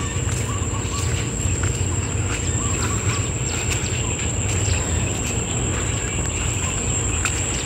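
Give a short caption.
Rural outdoor ambience: a steady high-pitched insect drone over low background rumble.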